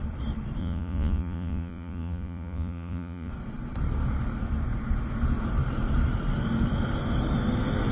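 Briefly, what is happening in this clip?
Motorcycle running at road speed, its engine and tyre noise mixed with wind rushing over the microphone.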